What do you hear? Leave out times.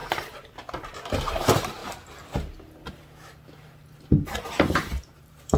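Cardboard pizza box and a plate of chicken wings being handled on a table.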